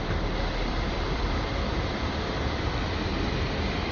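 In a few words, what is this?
dog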